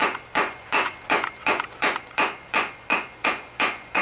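Hand hammer striking red-hot steel bar on an anvil in a steady rhythm, about three blows a second, each with a short ring. The smith is drawing out a taper, working the bar from square to octagon.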